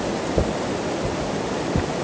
A very faint rain was falling over the surface of the lake. The Zoom H4N Pro mic was held horizontally almost touching the water